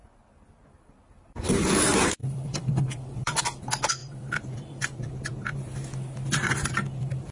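A plastic pop-up sink drain stopper being handled and pushed into a basin, giving a series of sharp plastic clicks. A short loud rushing noise comes about one and a half seconds in, and a low steady hum runs beneath the clicks.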